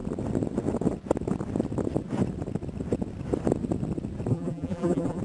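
A dog digging in loose beach sand, its front paws scraping and flinging sand in quick, irregular strokes, with wind buffeting the microphone.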